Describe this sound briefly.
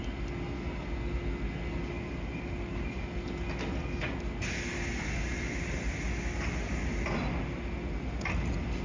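JR 185 series electric train standing at a platform with a steady low hum.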